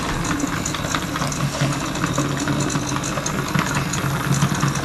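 Battery-powered Anpanman toy police car's small motor whirring as it drives along a segmented plastic track, with light rapid clicking as it rattles over the track pieces.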